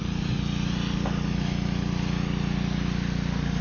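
Small gasoline engine of a pressure washer running steadily at a constant speed.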